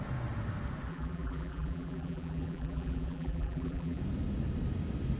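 1969 Ford Mustang Boss 302's V8 running at a distance, a low rumble that grows a little louder before cutting off suddenly near the end.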